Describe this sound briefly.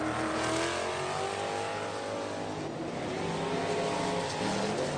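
Dirt-track race trucks' engines running hard around the oval, several at once, their pitch rising and falling as they accelerate and lift off for the turns.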